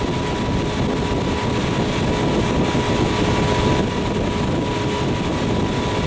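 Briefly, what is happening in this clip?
Motorboat engine running steadily under way, with the rush of wind and water, a steady hum running through it.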